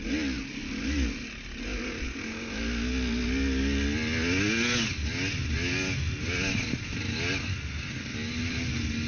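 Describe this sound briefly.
Husaberg 300 two-stroke enduro motorcycle engine heard from on the bike, revving up and dropping back again and again as the rider works the throttle and gears over rough dirt, with scattered knocks and clatter from the bumps.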